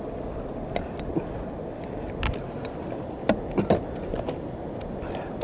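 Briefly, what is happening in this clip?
Irregular light metallic clicks and clinks of fishing gear on a kayak.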